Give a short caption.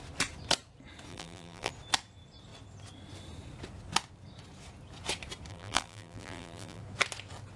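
Thin aluminum sheet being bent and snapped by gloved hands into small tags, a few at a time: a run of irregular sharp snaps and clicks, with small metal pieces clicking onto the wooden bench.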